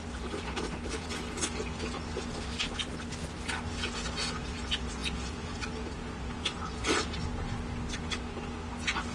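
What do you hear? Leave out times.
Close-miked chewing and wet mouth smacking of someone eating fatty braised pork belly, with irregular sticky clicks.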